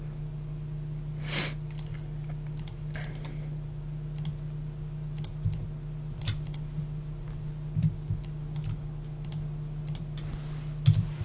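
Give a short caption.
Scattered, irregular computer mouse and keyboard clicks over a steady low hum.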